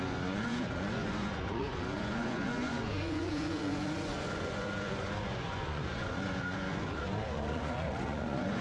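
Two-stroke engine of a Husqvarna TE300 dirt bike, revving up and down over and over as it is ridden hard on a rough trail.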